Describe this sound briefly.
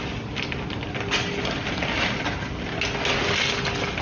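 Aluminum foil crinkling and rustling as it is handled.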